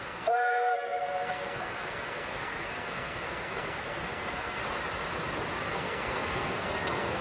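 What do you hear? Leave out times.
Narrow-gauge steam train drawing nearer.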